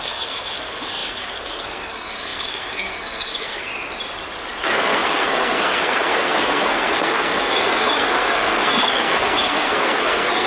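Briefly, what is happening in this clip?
River water rushing over rapids in three stretches that start and stop abruptly, alternating with quieter stretches of small birds chirping over a faint steady background.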